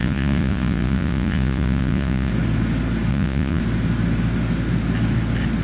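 Steady low hum of room tone, unchanging throughout.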